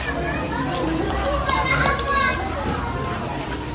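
Small children playing and calling out over the chatter of a seated crowd of adults.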